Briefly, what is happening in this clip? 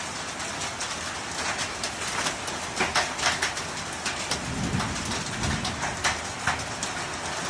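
Hail falling with rain: a dense, steady patter of countless small stones striking.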